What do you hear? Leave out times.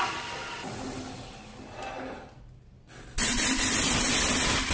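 Wood lathe running while a hand chisel scrapes out the inside of a spinning segmented wooden vase, cutting in repeated loud scraping bursts with steady machine noise underneath.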